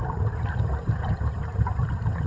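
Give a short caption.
Scuba diver breathing through a regulator, heard underwater.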